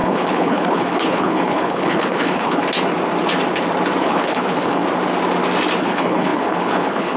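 Light plastic clicks and snaps from a weatherproof switch cover being handled, with one sharper snap about two and a half seconds in, over a steady background hiss.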